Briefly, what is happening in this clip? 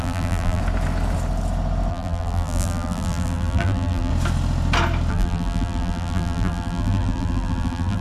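Kubota KX033-4 mini excavator's three-cylinder diesel engine running steadily while its bucket digs and rakes through briars and brush, with scattered cracks and scrapes from the bucket tearing through the brush.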